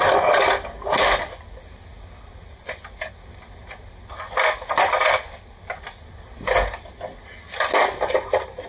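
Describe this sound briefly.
Plastic parts of an old toy mechanism clicking and clattering as they are handled, in irregular clusters of short clicks and knocks with brief pauses between.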